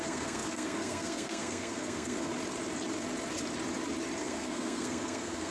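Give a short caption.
Steady watery rushing and bubbling from an aluminium pot of boiled rice and vegetables as it is handled at the stove.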